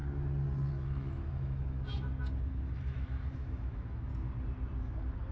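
A vehicle engine idling with a steady low hum, heard from inside the cabin, with a short horn toot, two quick blasts, about one and a half seconds in.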